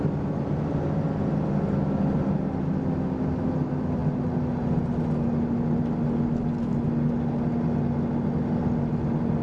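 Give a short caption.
Volvo B10BLE bus's six-cylinder diesel engine and ZF automatic gearbox running under way, heard from inside the saloon.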